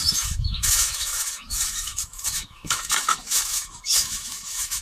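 Aluminium foil crinkling in irregular bursts as hands press and crimp it around the edges of a baking tray, with the sharpest crackles about three seconds in.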